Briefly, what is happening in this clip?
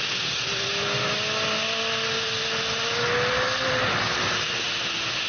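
Yamaha R6 inline-four with a Termignoni full exhaust running under load.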